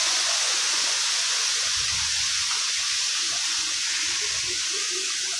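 Steady rushing hiss of wind blowing through coconut palm fronds.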